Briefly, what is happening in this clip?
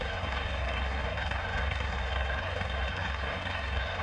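Ural Classic sidecar motorcycle's air-cooled flat-twin engine running steadily while the machine is ridden along a street.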